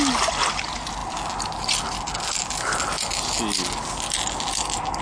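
Baitcasting reel being cranked to bring in a hooked fish, its gears running with irregular sharp clicks.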